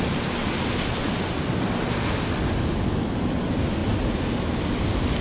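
Ocean surf washing and foaming around the rocks close by, steady and loud, with wind on the microphone. It cuts off suddenly near the end.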